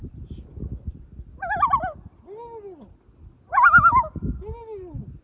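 Common loon giving its tremolo call: two quavering bouts about two seconds apart, each followed by a lower note that rises and falls, over a low rumbling noise.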